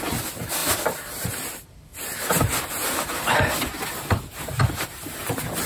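Light, scattered metallic knocks and clinks as a steel bench vise is worked by hand: the sliding handle bar is turned and a steel sleeve is set between the jaws.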